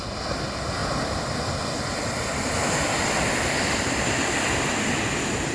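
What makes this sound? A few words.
ocean waves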